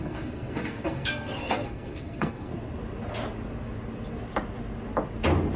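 A knife cutting and trimming raw meat on a plastic cutting board, with irregular knocks and scrapes over a steady background hum. The loudest knock comes about five seconds in.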